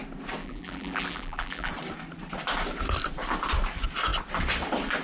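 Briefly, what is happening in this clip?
Irregular knocks, clicks and scuffs from people moving about a small cluttered room.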